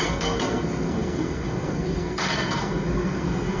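Restaurant clatter of dishes and utensils: a few quick clinks in the first second and a brief louder clatter about two and a half seconds in, over a steady low hum.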